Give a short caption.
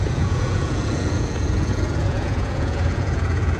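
Steady city street traffic noise, an even low hum of passing cars with no distinct events.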